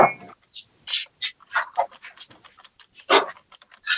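A string of short, soft rustles from a paper towel being picked up and handled, about half a dozen separate brief bursts.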